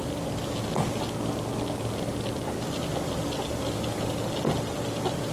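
Young chickens pecking and scratching in a pen: light scattered ticking over a steady low hum, with two sharp knocks, one about half a second in and another some four seconds later.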